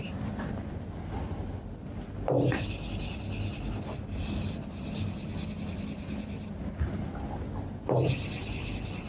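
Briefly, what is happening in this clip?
A stylus tapping and sliding on the glass of an interactive touchscreen board.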